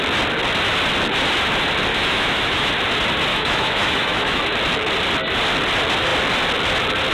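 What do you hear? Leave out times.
Loud, steady rushing noise with no distinct events.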